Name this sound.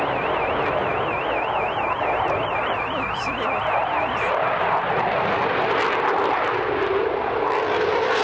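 jet engine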